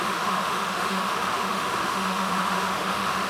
Derriaghy Riverpath Park, Dunmurry, Belfast, Lisburn, Reino Unido - Twinbrook Manhole
Small water stream running underground Twinbrook river path